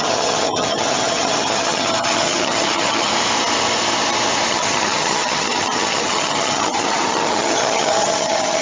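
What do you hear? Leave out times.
A small high-intensity micro burner running hot, with a loud, steady rush of flame noise over a few steady hum tones.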